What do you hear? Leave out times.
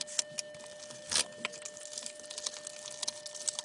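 Cardboard packaging being handled and pulled apart: rustling and scraping with sharp cracks and clicks.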